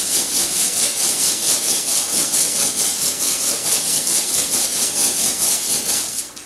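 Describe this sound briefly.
Cast lead bullets shaken and rolled inside an acetone-dampened towel.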